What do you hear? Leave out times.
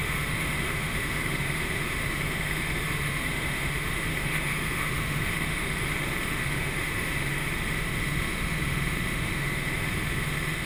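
Helicopter in flight heard from inside the cabin: a steady engine-and-rotor drone with a constant high whine over it.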